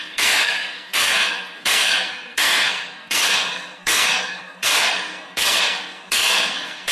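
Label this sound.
hammer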